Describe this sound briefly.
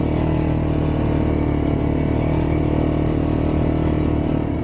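ATV engine running steadily as the quad is ridden, its pitch shifting a little from moment to moment.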